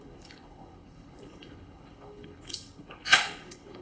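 Tasting a blended fruit smoothie from the blender jug with a spoon: faint small mouth and spoon sounds, then two short noisy sounds near the end. The second is a sudden sharp sound about three seconds in and is the loudest.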